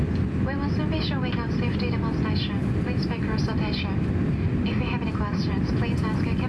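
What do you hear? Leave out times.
Cabin crew PA announcement spoken over the steady low hum of an Airbus A350-900 cabin at the gate.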